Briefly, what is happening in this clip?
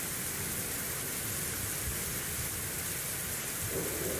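Heavy rain pouring steadily.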